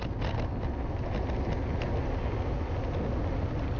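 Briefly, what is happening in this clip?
Steady low rumble of wind on the microphone with road noise while riding along a highway shoulder. Vehicles pass on the road.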